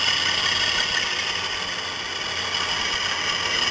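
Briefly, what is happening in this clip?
Model diesel train running on garden railway track: the wheels rattle over the rails along with the running of its motor or sound-fitted diesel engine.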